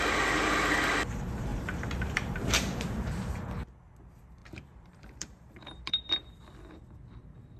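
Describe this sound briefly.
Metal lathe running and cutting, heard as a string of short clips whose sound changes abruptly at each cut: an M8 tap threading a hole in a spinning steel part, and a turning tool cutting a steel bar.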